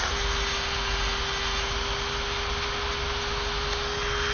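Handheld Dremel rotary tool with a sanding drum running at a steady high speed, a constant whine over a hiss as it sands the sharp cut end of a metal spoon handle round. It cuts off at the end, the high whine dropping away.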